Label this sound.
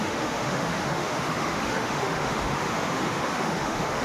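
stream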